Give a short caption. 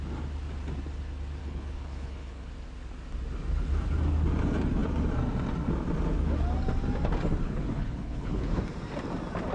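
Ford F-250's 6.2-litre V8 engine running as the truck plows snow, heard from inside the cab, with the plow blade pushing snow.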